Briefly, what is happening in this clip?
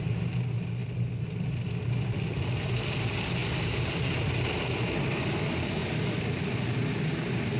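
Automatic car wash jets spraying soap and water over the car, heard from inside the cabin.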